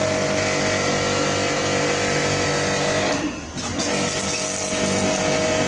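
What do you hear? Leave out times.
StarQ W3 electric pressure washer running: the steady hum of its induction-motor pump under the hiss of the high-pressure water jet.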